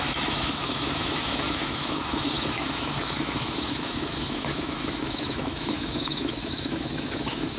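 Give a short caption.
Crickets chirping in a steady, pulsing high trill over a low steady hum. Scattered light clicks of a wooden spatula and chopsticks against a cooking pot and plate.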